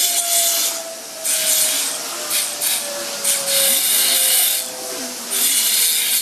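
Overgrown brush being cut back with a tool, in rasping bursts of about a second each, four or five in a row with short pauses between them. A faint steady tone slowly falls in pitch underneath.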